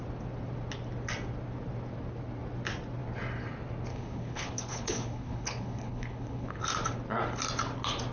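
Close-miked eating sounds: sparse clicks as meat is picked from a king crab leg shell with a fork, then a quick run of wet smacks and clicks as the crab meat is eaten, about six and a half seconds in.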